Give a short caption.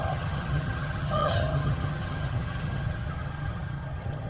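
Wind buffeting the action camera's microphone in paragliding flight, a steady, deep, noisy rumble.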